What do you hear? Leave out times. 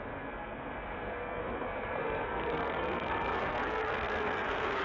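Moscow metro 81-717.5M "Nomernoy" train pulling into the station. It grows steadily louder as it approaches, with a whine that slowly falls in pitch as it slows.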